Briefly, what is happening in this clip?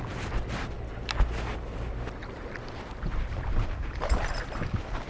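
Footsteps and scattered knocks and clicks on a bass boat's deck while a just-caught bass is handled and carried back to the console.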